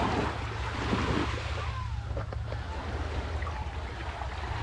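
Sea waves washing onto the shore, one surging louder over the first couple of seconds before settling to a steadier wash, with wind rumbling on the microphone.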